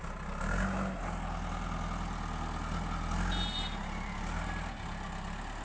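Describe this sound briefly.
JCB backhoe loader's diesel engine running under load as the front bucket scoops and lifts soil, its engine note rising and falling repeatedly with the work.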